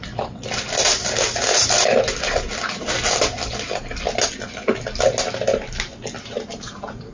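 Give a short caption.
Dog eating dry kibble from a stainless steel bowl: irregular crunching and clicking throughout.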